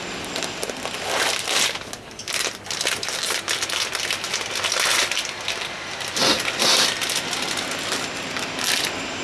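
A muffin's paper wrapper crinkling and tearing as it is unwrapped by hand, in irregular bursts, loudest about two seconds in and again about seven seconds in.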